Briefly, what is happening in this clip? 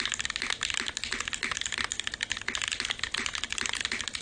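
Continuous fast typing on a top-mount Xiyeon custom mechanical keyboard with a full aluminium plate, Gateron Black Ink linear switches fitted with films and lubed, and GMK keycaps. The keystrokes come as a dense stream of sharp clacks.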